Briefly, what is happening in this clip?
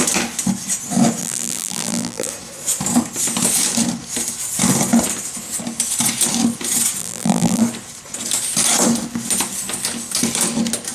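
Steel mainspring of a Victor phonograph motor being worked by gloved hands into its metal spring barrel, bent and pushed down coil by coil. It gives an uneven run of scrapes, taps and knocks of spring steel against the barrel.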